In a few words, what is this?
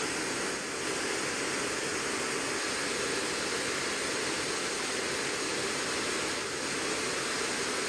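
bag-making machine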